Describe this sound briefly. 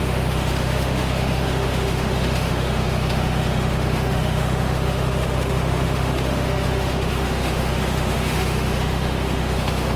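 Tractor engine running steadily as it pulls an old-time corn binder through standing corn, the binder working as it cuts the stalks.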